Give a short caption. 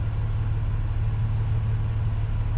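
Vehicle engine idling steadily: a low, even hum with a fine regular pulse.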